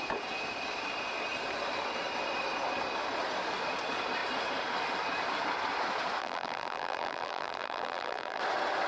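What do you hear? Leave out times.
Diesel railcar (KRD) pulling slowly away under power.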